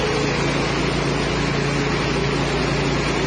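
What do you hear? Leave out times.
Mini rice milling machine driven by a small 6.5 hp engine, running steadily under load as it mills paddy into white rice. The engine's hum and the machine's whirring rush hold an even level throughout.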